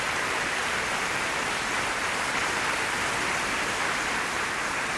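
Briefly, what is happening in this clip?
Audience applauding steadily.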